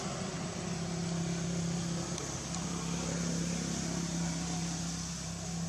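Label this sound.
engine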